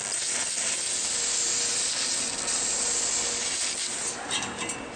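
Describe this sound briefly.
1000 W fiber laser tube cutter cutting 3.5 mm carbon steel tube: a loud, high hiss of the cutting and gas jet, in long stretches broken by several brief pauses.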